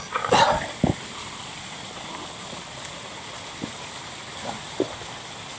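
Steady rush of a small waterfall, with a few short, loud sounds in the first second.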